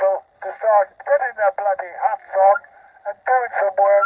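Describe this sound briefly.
A man speaking through a handheld megaphone in continuous phrases with short pauses. The voice sounds thin and narrow, with no low end.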